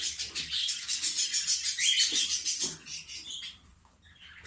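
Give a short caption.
Budgerigars chattering and chirping in a rapid, continuous stream.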